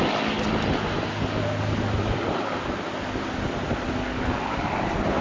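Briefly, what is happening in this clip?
Supermarine Spitfire's V12 piston engine and propeller droning as the fighter flies past.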